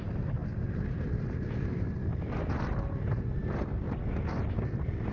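Wind rumbling on the microphone of a Honda Elite CH80 scooter riding at road speed, with the scooter's engine running underneath.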